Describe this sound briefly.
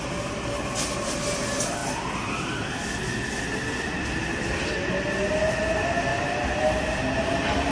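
Yokohama subway 3000R-series train's Mitsubishi IGBT-VVVF inverter and traction motors heard from inside the car as it pulls away.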